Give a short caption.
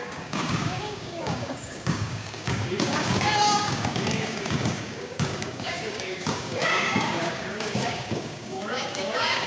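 Basketball game in a gym: spectators and players talking and calling out throughout, over repeated thuds of a basketball bouncing on the court floor.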